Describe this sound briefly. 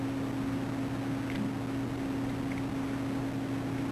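Steady low electrical hum, one unchanging tone.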